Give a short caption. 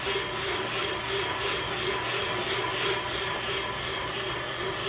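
Valve-seat machine's spindle turning a counterbore cutter into a cylinder head, cutting the pocket for a new valve seat.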